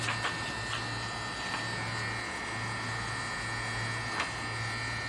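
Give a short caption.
Low, steady electric hum of a rotary pen tattoo machine's motor, dropping out briefly now and then, with a few faint clicks.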